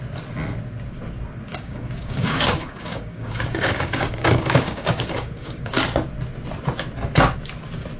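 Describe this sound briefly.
Scissors cutting through a cardboard box.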